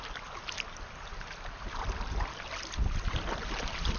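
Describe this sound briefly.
Wind buffeting the microphone.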